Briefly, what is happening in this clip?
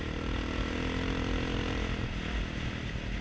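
1997 Honda XR400's air-cooled single-cylinder four-stroke engine running under way.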